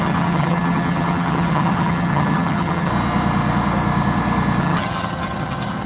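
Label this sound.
engine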